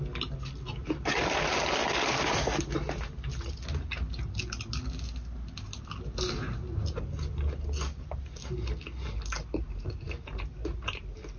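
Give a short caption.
Close-up mouth sounds of a person chewing fries: soft wet clicks and small crunches.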